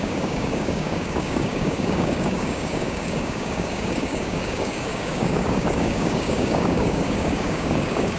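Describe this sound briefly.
Fast river current rushing and churning over a weir's concrete apron as a steady noise, with wind buffeting the microphone.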